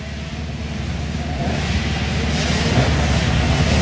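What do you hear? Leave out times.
Motocross bike engines running.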